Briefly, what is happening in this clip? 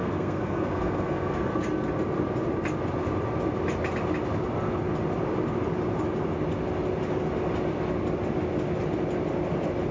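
Train running along the line, heard from the driver's cab: a steady engine drone over the rumble of wheels on track.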